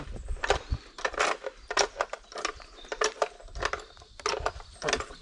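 Hand-operated wire-rope winch being worked: a string of irregular ratcheting clicks and clunks, about two or three a second, as the tension on a tree held under strain is let off.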